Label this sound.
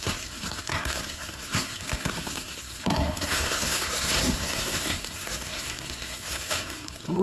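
bubble wrap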